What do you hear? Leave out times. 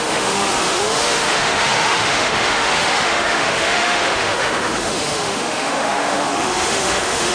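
Motorbike engine running and revving in traffic, with wind rush.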